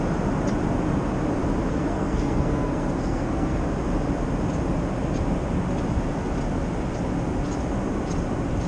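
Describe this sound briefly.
Steady low rumble on a ferry's open deck: wind buffeting the microphone over the hum of the ship's machinery.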